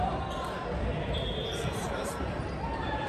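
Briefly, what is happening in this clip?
Echoing gym ambience of an indoor volleyball game: players' voices calling and chatting over a steady hubbub.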